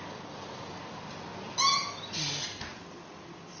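Baking tray and oven door being shut into a built-in oven: a short high-pitched metallic squeak about two seconds in, the loudest sound, then a brief rush and a soft low thud as the door closes.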